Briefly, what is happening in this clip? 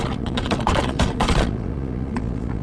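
Typing on a computer keyboard.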